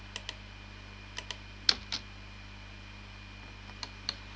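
Sharp clicks of a computer mouse and keyboard, about nine in all, several coming in quick pairs, over a faint steady hum.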